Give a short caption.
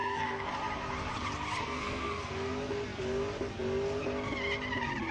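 Pontiac Firebird V8 held at high revs in a burnout, rear tyres spinning and squealing.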